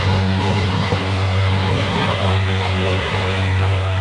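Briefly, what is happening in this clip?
Kubota rice combine harvester running under load while cutting and threshing, a steady engine-and-machinery drone with a strong deep hum.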